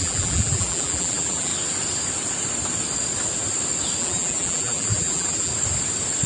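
Steady high-pitched drone of a forest insect chorus, continuous and unchanging.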